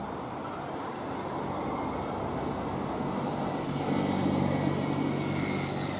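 1/10-scale electric RC touring cars running on a wet track: a thin high motor whine over a steady hiss, growing louder as a car passes close about four to five seconds in.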